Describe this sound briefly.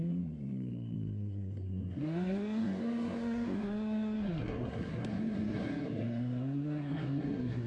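Turbocharged Yamaha Sidewinder snowmobile engine revving hard and backing off over and over as the sled accelerates.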